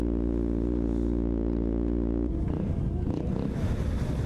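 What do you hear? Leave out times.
Kawasaki Ninja ZX-4RR's 399 cc inline-four through an aftermarket Austin Racing muffler, running at low, steady revs while rolling slowly.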